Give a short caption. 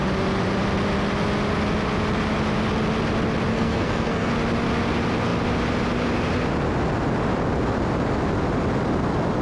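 Cars at full throttle in a roll race, led by the built Dodge SRT-4's single-turbo four-cylinder on E85 with a McLaren 720S alongside, over heavy wind rush.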